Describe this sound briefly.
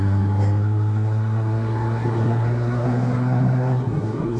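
Chevy pickup's engine running under load as the truck is driven through the gears of its swapped-in six-speed manual, heard from inside the cab. The engine note holds steady.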